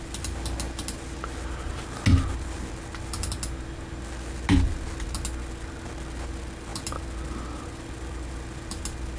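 Computer keyboard keystrokes and mouse clicks, scattered and faint, with two louder sharp knocks about two and four seconds in.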